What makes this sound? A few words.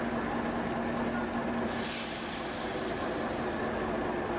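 train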